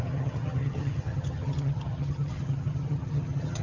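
A low, steady engine rumble with a fast pulse, with a few light clicks about one and a half seconds in and near the end.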